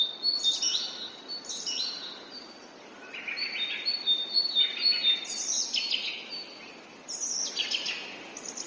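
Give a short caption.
Birds chirping and singing in short repeated phrases.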